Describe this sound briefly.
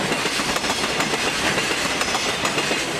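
Electric-hauled freight train passing close by.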